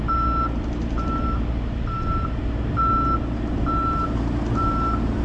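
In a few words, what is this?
excavator alarm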